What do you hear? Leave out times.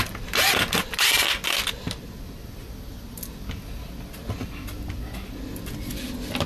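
Cordless drill-driver running in a quick series of short stop-start bursts, its motor pitch rising and falling, as it works into the board.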